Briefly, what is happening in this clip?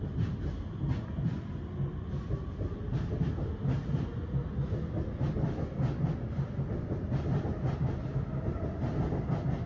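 Metro train (SMRT Movia R151) running on the track.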